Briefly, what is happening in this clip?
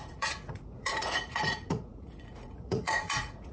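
Kitchen utensil knocking and clinking against a mixing bowl as kielbasa pieces are added to the sauce: irregular, uneven strikes, several with a short ring.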